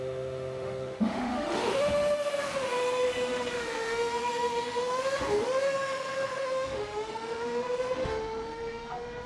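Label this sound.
race car engine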